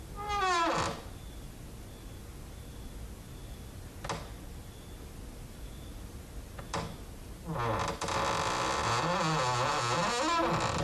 Mladinska, Maribor, Slovenia - late night creaky lullaby for cricket/14
cricket outside, exercising creaking with wooden doors inside